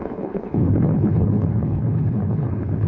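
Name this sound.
rocket engine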